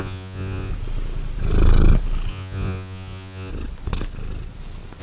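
Domestic cat purring faintly: a low, steady rumble, with a brief louder rush of noise about one and a half seconds in.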